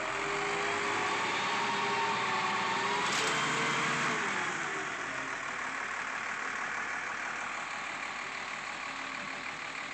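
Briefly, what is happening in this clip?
Heavy Taylor forklift's engine running under load while its forks come down on a car amplifier.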